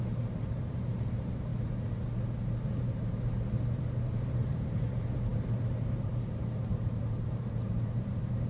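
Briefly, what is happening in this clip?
Steady cabin noise of a vehicle driving at highway speed, engine and road noise together, with a constant low drone.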